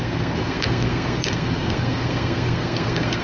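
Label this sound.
lock picking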